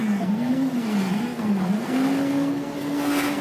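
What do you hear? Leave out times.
Concrete mixer's engine running. Its note holds steady.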